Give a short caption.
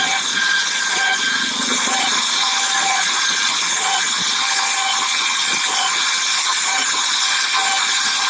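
CNC router spindle running at speed while its carving bit routs a relief pattern into a wooden door panel: a steady high whine over cutting noise.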